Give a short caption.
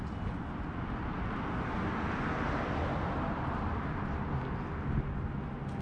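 Street traffic: a motor vehicle passes by.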